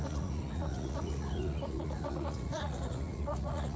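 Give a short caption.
Chickens clucking in many short notes, over a steady low rumble and a thin steady high-pitched whine.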